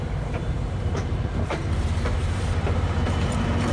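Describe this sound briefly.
CapeFLYER passenger coaches rolling past close by. Wheels clack over the rail joints.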